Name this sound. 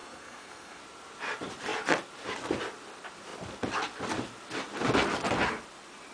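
dog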